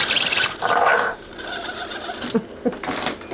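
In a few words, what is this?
RC car motor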